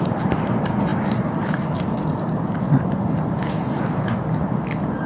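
A dog gnawing and chewing on a pine cone, its teeth cracking the woody scales in irregular small crunching clicks.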